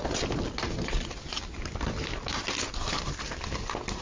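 A paper poster being folded up and handled on a wooden table: irregular paper rustling and crinkling with light taps, dying down near the end.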